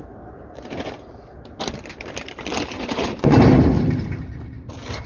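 Rustling and knocking of mesh bags of tangerines being shifted in a truck's under-trailer storage box, with a loud thump about three seconds in that dies away over about a second.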